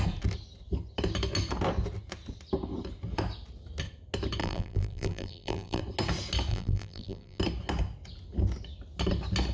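Steel wrenches clinking and knocking irregularly against the screw and nut of a Lisle pulley installer as the nut is turned, pressing the pulley onto a power steering pump shaft.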